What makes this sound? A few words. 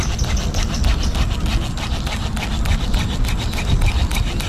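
fishing reel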